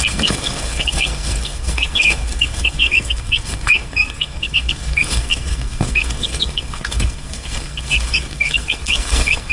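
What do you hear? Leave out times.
A brood of young chicks peeping: many short, high cheeps in irregular clusters, over a faint steady low hum.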